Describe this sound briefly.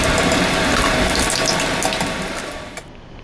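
Batter-coated paneer cubes deep-frying in hot oil.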